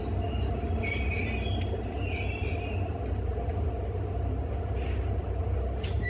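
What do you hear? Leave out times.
Kanto Railway 2300 series diesel railcar running at low speed, heard from the cab: a steady low rumble of the engine and wheels on the rails.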